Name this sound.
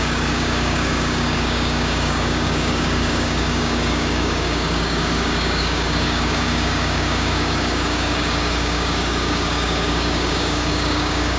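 sawmill engine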